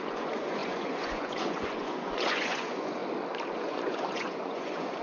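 Small river waves lapping at a gravel shore: a steady wash of water, slightly louder about two seconds in.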